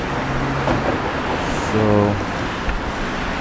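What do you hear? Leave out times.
Street ambience of light road traffic at a small-town intersection, a steady wash of car noise.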